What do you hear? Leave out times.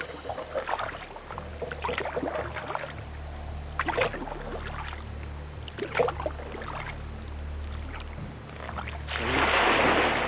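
Water sounds around a kayak.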